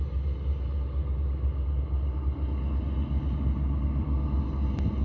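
Steady low drone of a squid-fishing boat's diesel engine running under way, with one brief click near the end.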